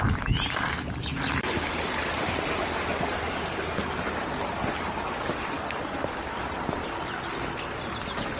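A creek running with a steady rushing sound, with a couple of footsteps on a dirt trail in the first second.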